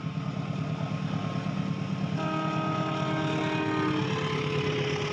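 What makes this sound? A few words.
train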